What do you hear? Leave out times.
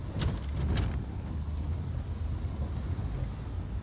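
Van driving slowly, heard from inside the cab: a steady low engine and road rumble.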